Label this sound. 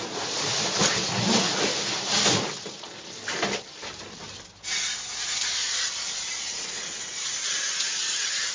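spray can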